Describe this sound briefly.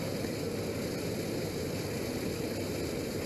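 A LOX-propane liquid rocket motor firing on a static test stand, fed by tank blowdown: a loud, steady roar.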